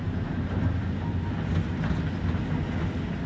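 Hydraulic excavator's diesel engine running steadily under load, heard from the cab, while the bucket digs into broken quarry rock with scattered scrapes and clatters of stone.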